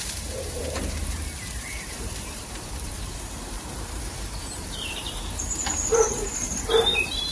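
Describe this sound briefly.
Burgers and sausages sizzling on a gas barbecue grill, a steady hiss.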